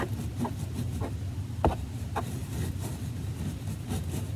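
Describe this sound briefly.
A wooden craft stick stirring sticky glue-and-shaving-cream slime in a plastic tub.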